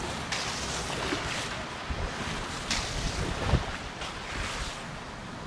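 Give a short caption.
Kayak paddle strokes in the water, the splashing wash swelling with each stroke.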